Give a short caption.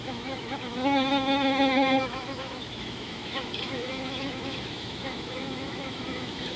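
A flying insect buzzing close to the microphone, passing in and out.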